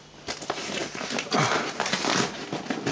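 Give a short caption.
Packing tape on a cardboard box being cut and pulled loose: irregular crinkling, scraping and tearing with small clicks.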